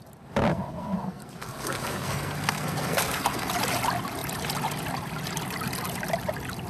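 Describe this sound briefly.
Seawater sloshing and gurgling in a rocky tide pool, heard with the microphone at the waterline.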